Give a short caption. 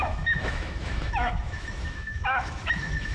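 Beagles baying on a cottontail's trail: a string of short, yelping hound calls given irregularly, the sign that the pack is running the rabbit's scent.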